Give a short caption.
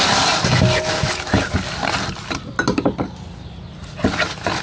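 Hands scrubbing a whole snakehead fish with coarse salt in a stainless steel bowl: gritty rubbing and scraping of slimy skin and salt against the metal, in long stretches with short pauses.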